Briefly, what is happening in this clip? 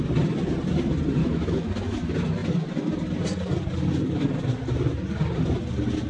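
Steady mechanical rumble of workshop machinery running.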